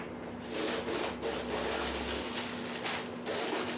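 Refrigerator's freezer door pulled open with a click, then a plastic bag of frozen vegetables rustling and crinkling as it is taken out of the freezer.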